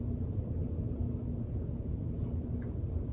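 Steady low rumble of background noise with a faint, broken hum and a couple of faint ticks; no distinct event stands out.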